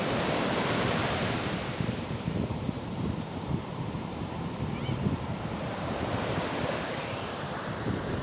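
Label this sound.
ocean waves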